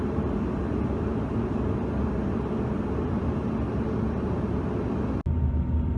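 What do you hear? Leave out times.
Cabin noise of a CRJ-200 regional jet in flight, heard from inside: a loud, steady rush of air and engine noise.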